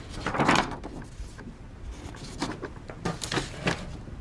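Paper instruction sheet rustling as it is handled, loudest in the first second, followed by a few brief, softer handling rustles.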